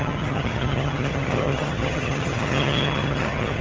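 Steady street traffic noise: a low, even rumble of vehicles.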